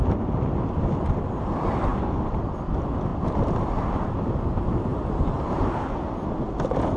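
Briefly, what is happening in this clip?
Steady rumble of street traffic, loud and without a break.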